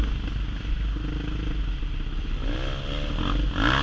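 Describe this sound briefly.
Off-road dirt bike engine running as it is ridden over a rough trail, the revs rising and falling. A deep rumble runs underneath.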